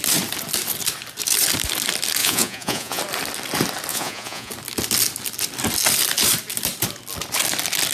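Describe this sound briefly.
Plastic cellophane wrapping on an Easter basket crinkling as it is handled, in irregular bursts of crackling.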